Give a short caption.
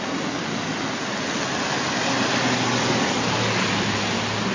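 Steady rain falling on a city street, an even hiss.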